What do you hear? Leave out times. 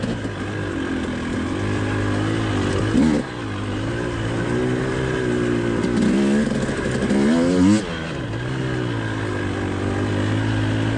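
Husqvarna TE 300i two-stroke enduro motorcycle engine being ridden hard.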